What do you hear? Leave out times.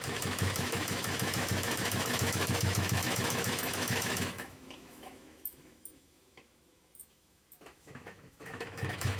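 Sewing machine stitching lace trim onto fabric in two runs.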